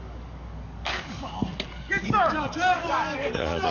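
A sharp crack of a slowpitch softball bat hitting the ball about a second in, followed by players' voices shouting.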